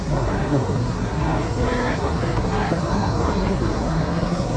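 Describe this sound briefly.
Indistinct voices of players talking and calling out across a softball field, over a steady low rumble.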